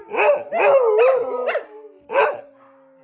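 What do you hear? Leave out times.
Dogs howling together.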